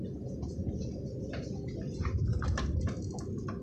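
Fishing rods clicking and knocking lightly against a wooden display rack as they are handled. A dull, louder thud comes a little over two seconds in.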